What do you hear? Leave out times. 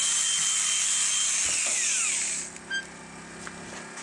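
A small high-pitched motor running steadily with a hiss.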